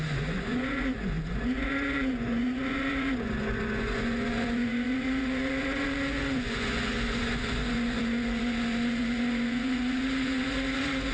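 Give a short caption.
Ford Fiesta S2000 rally car's naturally aspirated 2.0-litre four-cylinder engine at high revs under hard driving. The revs are held mostly steady.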